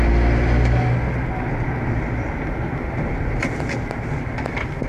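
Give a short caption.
Car engine and road noise heard from inside the cabin.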